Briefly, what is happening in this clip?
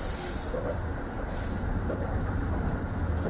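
Aonami Line electric commuter train running on its elevated track, heard from inside the rear cab: a steady rumble of wheels on rail with repeated clicks over the rail joints.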